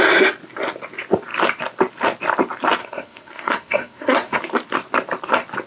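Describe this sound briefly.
Close-miked eating sounds.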